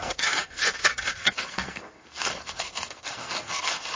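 A hand snow saw cutting blocks out of packing snow, in quick rasping strokes with a brief pause about halfway.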